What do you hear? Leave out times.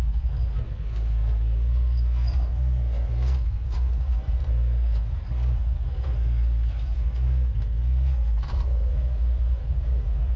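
4x4 off-road vehicle running steadily at low speed on a dirt trail, its engine and drivetrain a low rumble, with many short clicks and knocks scattered through it.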